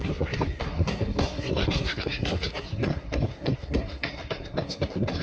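A person running and breathing hard, panting, with quick footfalls and a loud low rumble of the phone's microphone jostling and buffeting as it is carried at a run.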